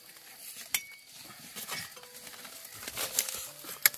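Hands handling dug-up wild tubers and a vine among dry leaves and roots: rustling and crackling, with a sharp click about a second in and another near the end.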